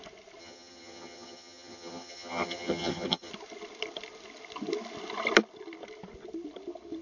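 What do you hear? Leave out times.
Muffled underwater sound through a camera's waterproof housing.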